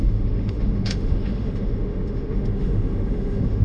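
Car driving on a paved mountain road: a steady low rumble of engine and tyres, with a short click about a second in.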